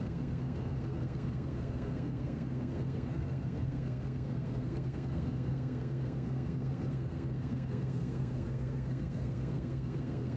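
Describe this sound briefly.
ATR 42-600 turboprop airliner heard from inside the cabin while taxiing: the engines run steadily at taxi power, with the propellers' low, even drone.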